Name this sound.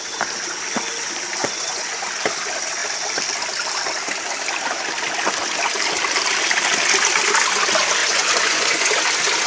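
stream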